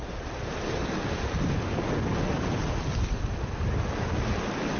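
Wind buffeting the microphone over small sea waves washing against shoreline rocks, the gusts getting stronger about one and a half seconds in.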